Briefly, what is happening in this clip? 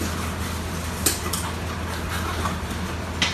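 Small cardboard box being cut open with a box cutter.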